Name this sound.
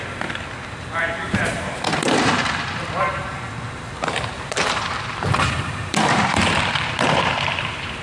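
baseball glove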